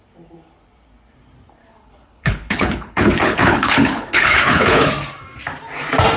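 Two cats suddenly scuffling about two and a half seconds in: a run of thumps and knocks against the floor and door, with cat yowls among them.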